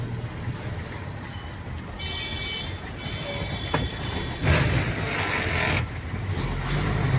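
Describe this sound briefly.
A vehicle's engine running, heard from inside the cab while driving in traffic, its hum rising and falling with speed.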